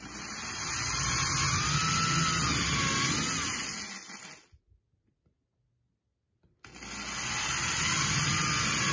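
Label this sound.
electric drill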